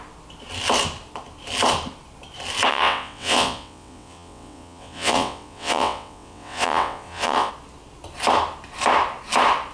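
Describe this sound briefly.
Kitchen knife chopping carrots on a plastic cutting board.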